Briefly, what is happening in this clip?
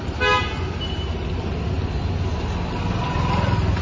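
Steady street traffic noise.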